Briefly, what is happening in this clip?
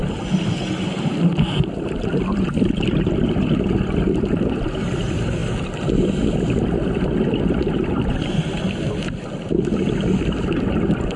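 Underwater sound of a scuba diver breathing through a regulator.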